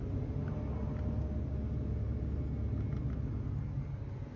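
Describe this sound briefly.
Self-propelled forage harvester running under load while chopping corn for silage.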